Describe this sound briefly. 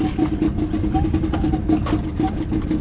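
Fishing boat's engine idling with a steady, unbroken drone.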